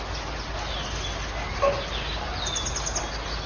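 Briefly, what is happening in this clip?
Steady rain falling while birds call over it.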